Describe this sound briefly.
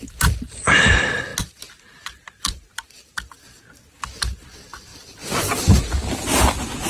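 Scattered sharp clicks of an electric blanket's plastic controller switch being pressed repeatedly, as a blanket that won't warm up is checked.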